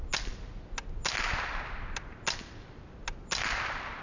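Suppressed .22 LR rifle shots from a Smith & Wesson M&P 15-22 fitted with a Dead Air Mask suppressor: four sharp reports about a second apart, each with a short fading tail, and a fainter sharp click shortly before each.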